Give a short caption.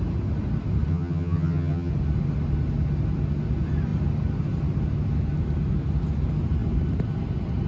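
Cabin noise of a Skymark Boeing 737-800 taxiing.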